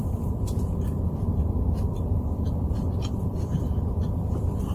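A person chewing a mouthful of burger: faint, scattered soft mouth clicks over a steady low hum in a car cabin.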